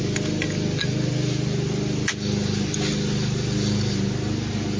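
Green plastic toy alligator pieces clicking together as they are fitted: a faint click about half a second in, then a sharp, louder snap about two seconds in. Under the clicks runs a steady low machine hum.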